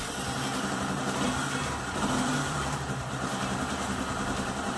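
Honda CB650F's inline-four engine idling steadily.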